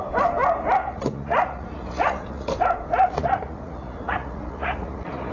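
Dogs barking and yelping in a rapid run of short calls that stops about five seconds in, over a steady low engine rumble.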